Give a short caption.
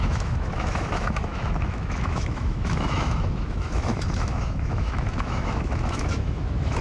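Mountain bike ridden along a dirt trail: a steady loud rumble of wind on the microphone and knobbly tyres rolling over dirt, with many short clicks and rattles from the bike over bumps and roots.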